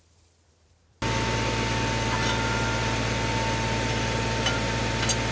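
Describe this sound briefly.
SEM 652D wheel loader's diesel engine running steadily at idle.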